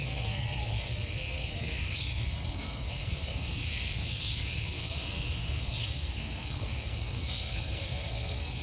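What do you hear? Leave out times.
Outdoor ambience: a steady high-pitched insect chorus, with scattered short bird chirps and a low rumble underneath.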